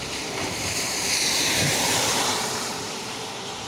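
A car passing on a wet road, its tyres hissing on the wet asphalt. The hiss swells through the first half and fades toward the end.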